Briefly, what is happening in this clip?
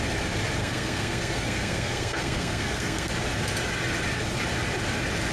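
Battery-powered TrackMaster toy train motors running steadily on the plastic track.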